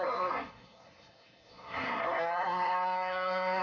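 A cow mooing twice: a short moo that ends under half a second in, then a longer, loud one from about one and a half seconds in to the end.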